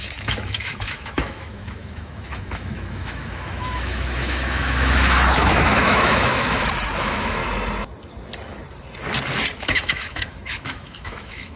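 A vehicle passing by, its sound swelling and then fading over about four seconds around the middle, with a few scattered sharp clicks and knocks.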